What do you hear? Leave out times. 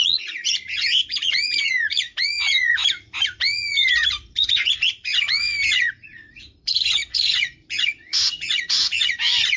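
An Asian pied starling (jalak suren) and a myna calling loudly at close range. The calls mix repeated arched, rise-and-fall whistles with harsh squawking chatter.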